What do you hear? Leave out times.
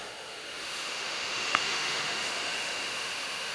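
Hot air rework station blowing at 480 °C through a 5 mm nozzle at high airflow: a steady airy hiss with a faint high whine, heating lead-free solder to lift a surface-mount chip off a circuit board.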